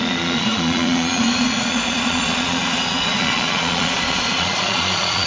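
Cessna Citation CJ2 business jet's turbofan engines running, a high whine rising steadily in pitch as the engines speed up, over a constant rush and a low hum.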